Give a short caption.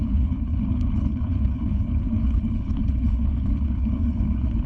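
Steady low wind rumble on the microphone of an action camera carried on a moving bicycle, mixed with the rolling noise of the ride on a paved road.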